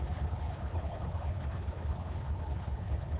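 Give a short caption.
Freight train rolling past: a steady, loud low rumble of wheels on the rails.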